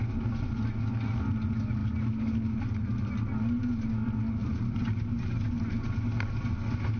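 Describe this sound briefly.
Rally car engine heard from inside the cabin, running hard at a fairly steady pitch with small rises and dips. Tyre and gravel noise runs under it.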